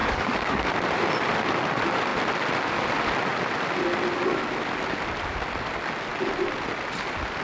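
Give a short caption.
Rain falling in dense pattering drops.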